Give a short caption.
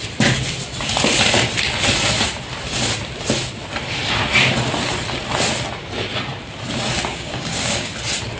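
Gloved hands sifting and squeezing loose dyed gym chalk powder, a soft steady crunching and patter of the powder, with about six short sharp clicks as lumps or a chalk block are pressed.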